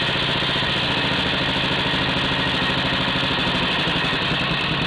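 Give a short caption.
12.5 hp Briggs & Stratton single-cylinder riding-mower engine, breathing through a Yamaha Moto 4 carburetor and a John Deere 111 muffler.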